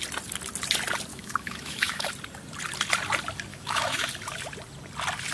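Small irregular splashes and trickles of water, with scattered light clicks.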